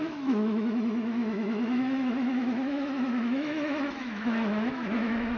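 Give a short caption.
Off-road rally cars' engines revving hard at competition speed. First a buggy's engine wavers up and down as it slides through mud.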